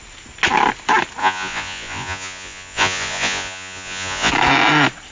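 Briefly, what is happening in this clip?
Dodos (a steel chisel on a long ironwood pole) hacking at the bases of oil palm fronds: a series of sharp chopping hits at uneven intervals.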